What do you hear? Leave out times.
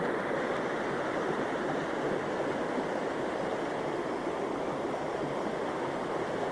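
Shallow rocky forest stream rushing over stones: a steady, loud rush of water.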